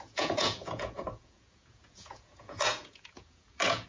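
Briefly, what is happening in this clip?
A socket ratchet clicking and metal tools clinking as nuts are undone on the pull-start cover of a Suffolk Super Colt mower engine.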